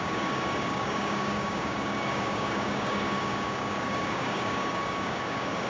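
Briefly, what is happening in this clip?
Loud, steady machinery noise of a ship's engine room.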